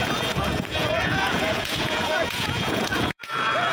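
Men shouting and calling to a pair of racing bullocks pulling a cart, over scattered sharp knocks from hooves and running feet on a dirt track. The sound drops out abruptly for a moment near the end.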